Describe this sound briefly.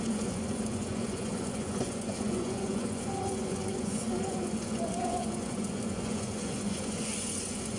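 Food sizzling as it fries in a stainless steel pot over a gas flame, stirred now and then with a spatula.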